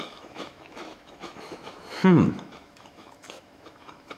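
A person biting and chewing a crunchy cheese puff-pastry twist, with small dry crackles throughout. About two seconds in comes a short, loud hum that falls in pitch.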